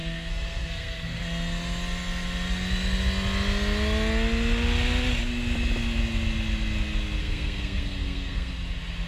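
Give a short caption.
2013 Yamaha FZ8's inline-four engine running through an SC Project oval carbon exhaust while riding, under wind rush.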